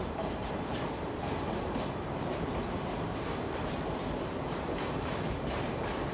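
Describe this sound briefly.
Sagano Scenic Railway trolley coach running on jointed track, with a steady rumble and the click of the TR209 bogies' wheels over rail joints.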